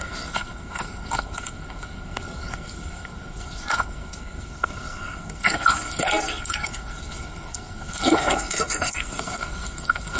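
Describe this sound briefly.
Water sloshing and trickling in a plastic bucket as pesticide is stirred and scooped with a small plastic cup, in irregular spells. Scattered light plastic clicks and knocks run through it.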